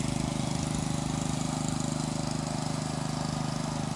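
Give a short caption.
Small portable air compressor, engine-driven, running steadily at a constant speed as it supplies air to a spray gun.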